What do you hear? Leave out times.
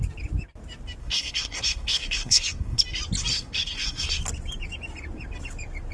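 Zebra finches chirping and calling in quick runs of short high notes, with a few falling calls, over a low steady background hum.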